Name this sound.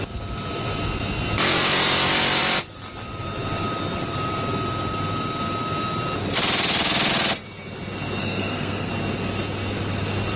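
machine gun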